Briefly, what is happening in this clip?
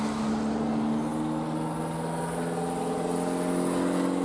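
2TE116UD twin-section diesel locomotive approaching.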